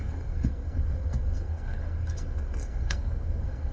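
Scattered light clicks and taps as a laptop hinge is worked back into the display lid, with one sharper click near the end, over a low steady hum.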